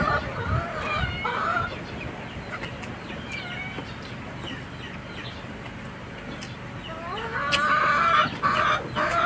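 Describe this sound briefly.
Backyard chickens clucking.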